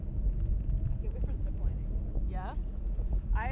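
Steady wind rumble buffeting the microphone of a camera carried aloft on a parasail. A person's voice calls out briefly twice in the second half.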